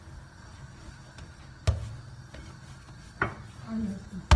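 Yeast-free börek dough being rolled and pressed by hand on a granite countertop, with three sharp thumps of dough and hands against the stone about two, three and a half and four and a half seconds in, the last the loudest.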